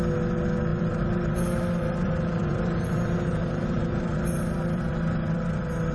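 Helicopter in level cruise flight, heard from a camera mounted on its nose: a steady drone of engine and rotor with a few constant hums over it, played back at double speed.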